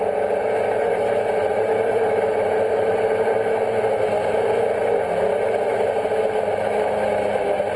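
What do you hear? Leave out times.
Quadcopter drone's electric motors and propellers whirring steadily, heard from the drone's own onboard camera, a loud hum whose pitch wavers a little as the motors adjust.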